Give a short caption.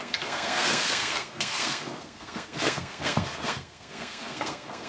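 Metal seat rail frame of a BMW Z3 M Roadster sport seat being pulled, tilted and forced against the seat: a run of clunks, rattles and scrapes.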